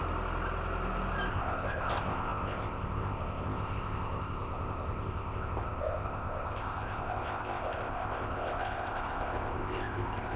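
Hitachi EX60 hydraulic excavator's diesel engine running steadily, getting a little louder about six and a half seconds in.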